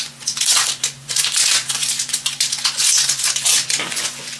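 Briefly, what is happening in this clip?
Foil wrapper of a Magic: The Gathering booster pack crinkling in the hands, with irregular crackles throughout as it is handled and torn open.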